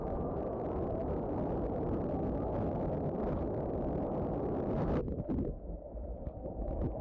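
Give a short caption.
Rushing whitewater and wind buffeting an action camera's microphone on the nose of a surfboard as it rides through broken surf.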